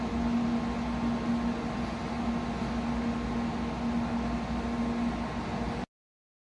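Steady hum of a stopped N700-series Shinkansen train's onboard equipment and cooling blowers: one low steady tone over an even whooshing noise. It cuts off abruptly about six seconds in.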